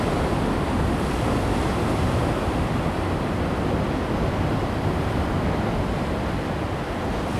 八瑤灣 Bayao bay, Manzhou Township - On the coast
On the coast, wind, Sound of the waves, birds sound
Zoom H2n MS+XY